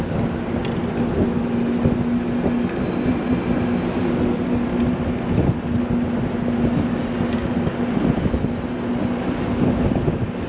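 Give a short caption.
Bus on the move: a steady engine drone with a constant low hum over rumbling road noise.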